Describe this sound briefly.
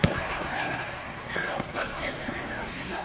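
A football being kicked on a dirt pitch: a handful of sharp thuds.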